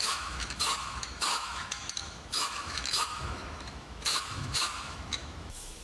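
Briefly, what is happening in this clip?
A painted metal tape wheel and its axle pin handled in gloved hands.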